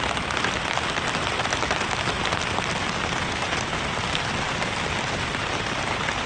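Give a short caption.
Steady rain falling on a tarp shelter overhead, an even patter throughout.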